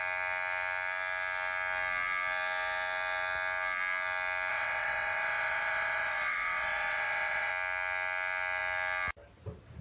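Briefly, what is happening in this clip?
Electric pet hair clippers running with a steady buzz.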